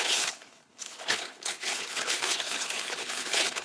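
A packaging bag crinkling and rustling as hands rummage through it, with a brief lull about half a second in.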